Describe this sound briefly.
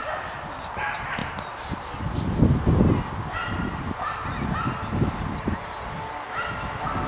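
A yellow Labrador retriever whining and yipping in short high-pitched cries, excited by the chase lure.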